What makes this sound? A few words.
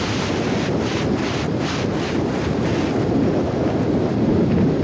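wind noise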